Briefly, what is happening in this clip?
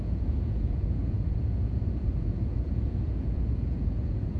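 Steady low rumble with no breaks or changes, strongest in the bass, with a faint high whine running under it.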